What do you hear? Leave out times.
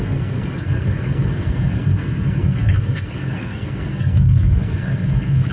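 Car driving on an unpaved dirt road, heard from inside the cabin: a steady low rumble of engine and tyres, with scattered knocks and rattles from the rough surface.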